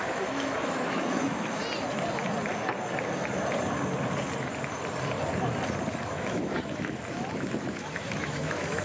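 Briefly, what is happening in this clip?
Hoofbeats of a team of Belgian heavy draft horses trotting on turf, with the clinking of their harness, mixed with people's voices.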